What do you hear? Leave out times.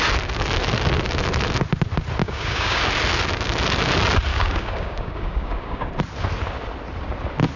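Aerial fireworks by Lieto Carmine e Figli, shells bursting in quick succession.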